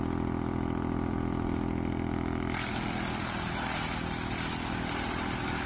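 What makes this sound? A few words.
wood chipper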